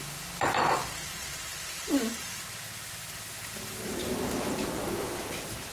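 Kitchenware clatter: a few sharp clacks of a bowl or utensil against the cookware just under half a second in, then a short falling squeak, over a faint sizzle from chicken in a hot cast iron skillet.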